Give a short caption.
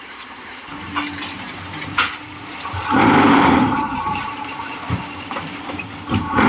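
Hydraulic concrete block making machine working through a cycle.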